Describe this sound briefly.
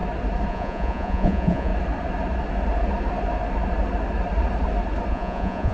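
German subway (U-Bahn) train running: a steady rumble with a band of whine from the running gear, broken by a couple of brief knocks.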